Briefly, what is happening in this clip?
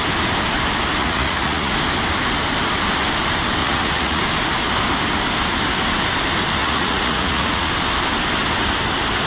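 Steady rush of falling water from a waterfall and cascading stream.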